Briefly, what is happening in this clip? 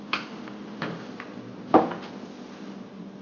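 Wooden rolling pin knocking and clacking on a wooden pastry board while dough is rolled out.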